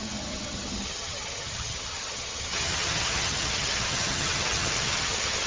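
Steady rushing roar of a tall waterfall pouring into its plunge pool, stepping up louder and hissier about two and a half seconds in.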